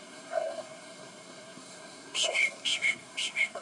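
Common hill myna (talking myna) giving a soft gliding note, then a quick run of short whistled notes mixed with sharp clicks in the second half, the bird's mimicking vocal repertoire.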